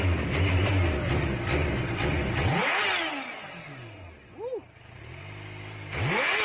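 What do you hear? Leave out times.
Kawasaki Ninja sport bike's engine idling steadily while it warms its oil.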